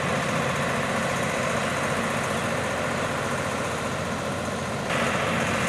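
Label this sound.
diesel locomotive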